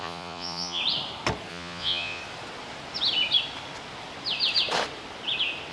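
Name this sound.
bird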